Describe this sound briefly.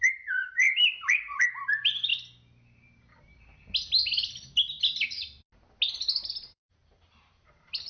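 White-rumped shama singing a run of varied phrases with short pauses between them. A rising whistle gives way to long buzzy trills and rapid rattling bursts.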